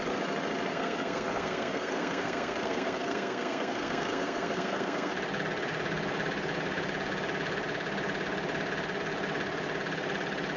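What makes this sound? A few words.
diesel engine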